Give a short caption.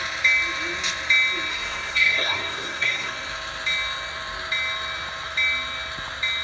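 Soundtraxx Econami sound decoder in an HO scale SD38 model locomotive, playing diesel locomotive sounds through its small onboard speaker.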